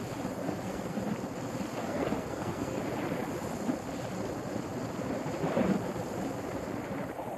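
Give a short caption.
Wind rushing over the microphone of a handlebar-mounted camera on a mountain bike riding a dirt road, with the tyres rumbling over the ground and a few thumps as the bike hits bumps.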